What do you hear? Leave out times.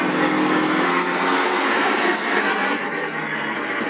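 Honda four-cylinder car engine heard from inside the cabin under hard acceleration: its pitch climbs through each gear and drops at every upshift, several times over.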